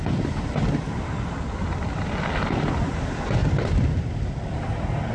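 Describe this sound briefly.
Aerial fireworks shells bursting: about eight sharp bangs at irregular intervals over a continuous low rumble.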